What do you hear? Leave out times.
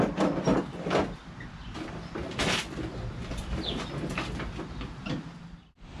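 Several clunks and rattles as a Craftsman LT2000 lawn tractor is pushed by hand but won't roll. Its hydrostatic transmission's disengage (freewheel) lever doesn't work, so it stays in gear. Small birds chirp faintly in the background.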